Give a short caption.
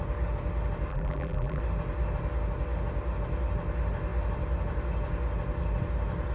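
CSX CM44AC diesel-electric locomotive, a Wabtec rebuild with a 16-cylinder GE FDL diesel, running steadily at idle while stopped.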